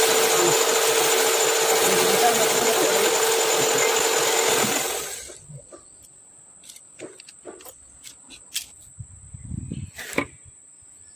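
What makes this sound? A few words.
honing tool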